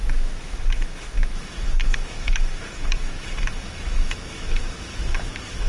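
Gusty wind rumbling and buffeting on the microphone in uneven pulses, with scattered light clicks and rattles.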